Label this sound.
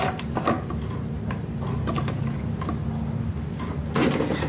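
rooster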